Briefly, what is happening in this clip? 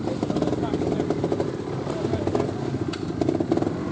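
Trials motorcycle engine working in bursts of throttle as the bike is ridden up and over boulders.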